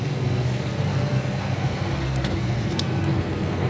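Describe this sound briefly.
A few light metal clinks of a wrench against a turbocharger's housing as it is unbolted by hand, over a steady low machine hum.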